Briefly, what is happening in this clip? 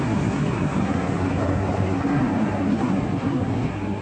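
Hidromek 102S Supra backhoe loader's diesel engine working under load as it pushes earth.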